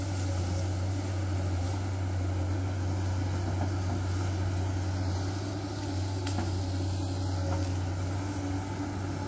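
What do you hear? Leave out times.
Hydraulic crawler excavator's diesel engine running steadily under load while it clears brush, with a low, even drone and a few short cracks.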